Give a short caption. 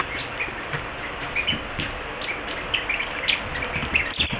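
A French Bulldog puppy playing with plush toys.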